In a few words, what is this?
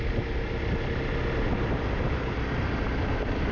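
motorcycle engine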